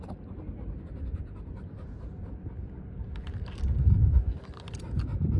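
A large dog panting, louder about four seconds in and again near the end, with a few faint scratchy ticks.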